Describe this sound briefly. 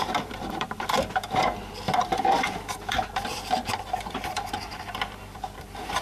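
Hands handling and fitting together the plastic cabinet and circuit board of a small portable CRT TV: irregular clicks, knocks and rubbing of plastic parts and wiring.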